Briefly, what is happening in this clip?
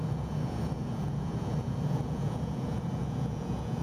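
Steady jet cabin noise inside an MD-88 airliner on its descent: the rear-mounted Pratt & Whitney JT8D turbofans running, with a deep rumble and the rush of air past the fuselage.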